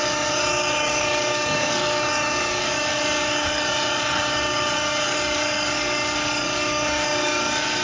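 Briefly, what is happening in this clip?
Vertical hydraulic textile baler's hydraulic pump motor running with a steady electric hum.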